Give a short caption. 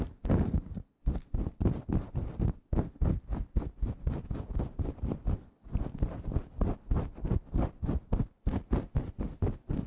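Long fingernails and fingertips scratching and rubbing fast and hard through hair.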